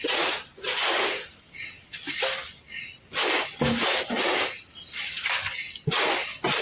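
Loose wood shavings rustling as handfuls are scooped from a wheelbarrow and dropped into a steel drum, in a string of short swishes. There is a sharp click about half a second in.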